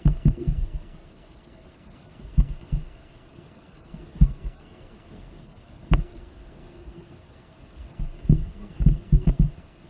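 Dull low thumps and knocks in irregular clusters, with one sharper knock about six seconds in.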